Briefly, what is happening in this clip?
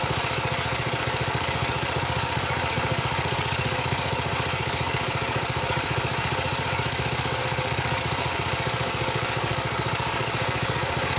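Predator 212 single-cylinder overhead-valve engine running steadily.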